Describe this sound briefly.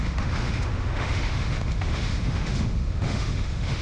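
Wind buffeting an action camera's microphone during a fast mountain bike descent: a steady loud rumble, broken by frequent knocks and rattles from the bike over rough ground.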